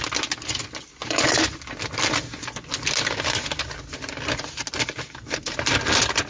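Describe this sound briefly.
Hands working small plastic model-kit parts: irregular clicks and snaps as pieces are pressed together, mixed with rustling of plastic and a few sharper knocks.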